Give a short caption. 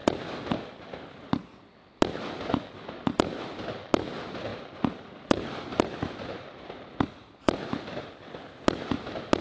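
A 25-shot, 25 mm-calibre firework battery firing.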